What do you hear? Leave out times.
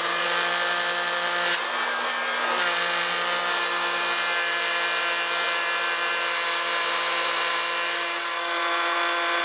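Handheld electric router with a top-bearing pattern bit running at full speed, cutting along a plywood template edge to rout the router-plate recess in the table top; a steady high whine.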